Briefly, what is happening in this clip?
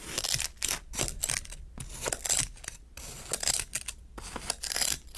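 A knife slicing again and again through packed kinetic sand, giving crisp, gritty crunches in quick repeated strokes.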